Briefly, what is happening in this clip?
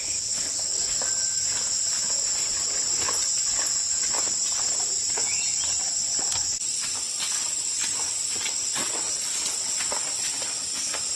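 Insects droning steadily in a high band, with scattered light clicks and knocks.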